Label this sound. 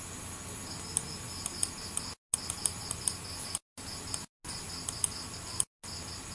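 insect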